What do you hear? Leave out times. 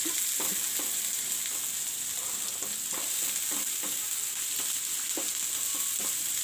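Chopped onion, garlic and green chilli sizzling in oil in a non-stick pan, being lightly fried, with a steady hiss. A wooden spatula stirring them makes scattered short scrapes and taps against the pan.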